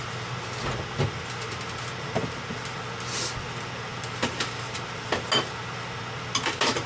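Items knocking and clattering against refrigerator shelves as things are put away, with a few scattered knocks and two louder clacks near the end, over a steady low hum.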